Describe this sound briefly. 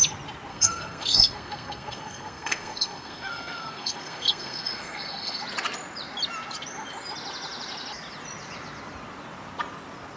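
White-browed crake calling: sharp nasal notes and short chattering phrases, scattered irregularly, over a faint steady background.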